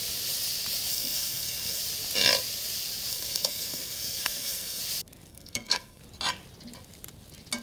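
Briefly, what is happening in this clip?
Chopped greens sizzling and steaming in a pot on a wood-fired stove while being stirred with a wooden spoon, with a few knocks of the spoon against the pot.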